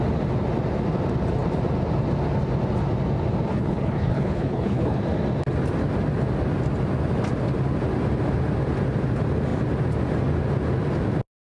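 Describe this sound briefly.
Steady cabin noise of a jet airliner in flight: the engines and rushing air heard from inside the cabin.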